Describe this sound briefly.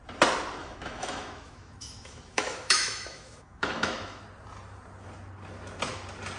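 Irregular sharp clicks and knocks of a T-handle driver and hard plastic parts being handled as screws are taken out of a dirt bike's plastic radiator shroud and louver.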